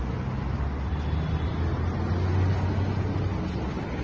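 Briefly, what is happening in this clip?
Steady low rumbling background noise with an even hiss above it.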